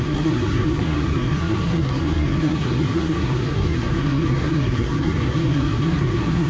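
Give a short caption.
Cabin noise of a Boeing 787-8 airliner taxiing, heard from a seat over the wing: a steady low rumble from the engines at idle with two steady hums, one low and one higher.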